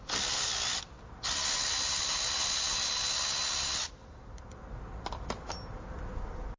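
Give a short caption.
Milwaukee cordless electric ratchet backing out a 10 mm bracket bolt in three runs.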